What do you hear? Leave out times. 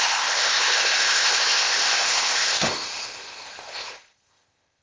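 Handheld power drill boring the centre hole through a thin aluminium plate clamped in a vise.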